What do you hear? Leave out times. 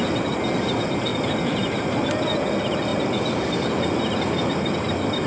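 Crickets chirping in short, evenly repeated pulses over a steady night-time hiss.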